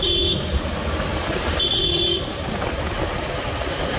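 Two short vehicle-horn honks, each about half a second long and a little under two seconds apart, over the steady rush of wind and motorcycle engine noise at city riding speed.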